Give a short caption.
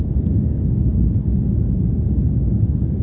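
Steady low cabin rumble of an Embraer 190 jet in flight, heard from a window seat over the wing: its wing-mounted GE CF34-10E turbofans and the rush of air over the fuselage.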